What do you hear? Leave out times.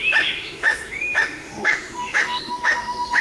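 Emerald toucanet calling.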